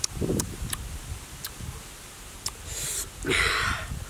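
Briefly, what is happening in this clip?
A person eating a white-fleshed dragon fruit close to the microphone.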